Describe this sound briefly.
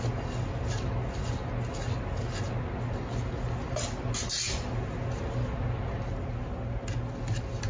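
Cake-decorating utensils clinking against dishes and hard surfaces, a handful of short sharp clinks scattered through, some in quick pairs, over a steady low hum.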